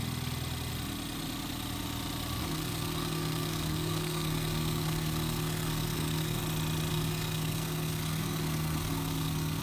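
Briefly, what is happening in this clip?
Ford Fiesta ST180's turbocharged 1.6-litre EcoBoost four-cylinder just after its first start on a new stainless tubular exhaust manifold. It settles from a brief flare into a steady idle, heard from the open engine bay, with no exhaust leaks.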